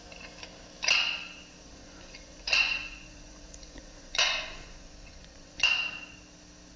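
Hamburger press clapped shut four times, about a second and a half apart, each a sharp clack with a short ringing tail.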